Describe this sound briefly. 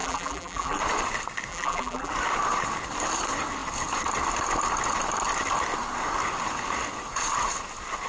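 Haibike Sduro electric mountain bike descending a trail at speed: its tyres rolling over dirt, gravel and stone paving with a constant rushing noise, broken by sharp clacks and rattles from the bike over bumps.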